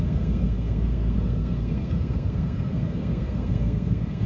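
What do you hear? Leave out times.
Cabin noise inside an Embraer E190 twin-jet airliner landing: a steady low rumble of engines and airflow.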